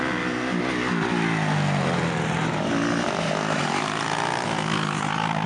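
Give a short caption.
Motocross dirt bikes riding hard past on a dirt track, their engines revving up and down through the gears.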